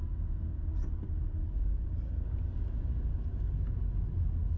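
Steady low rumble of a car driving on a wet road, heard from inside the cabin, with a few faint ticks.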